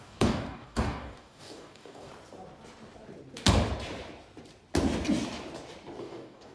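Boxing gloves thudding as punches land in sparring, about five sharp hits with the loudest about three and a half seconds in, each trailing off in the room's echo.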